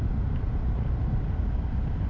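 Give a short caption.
2022 Honda Grom's 124 cc single-cylinder engine running steadily while riding, under a heavy low rumble of wind on the microphone.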